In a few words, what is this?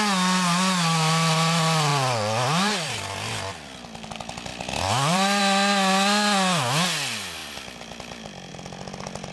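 chainsaw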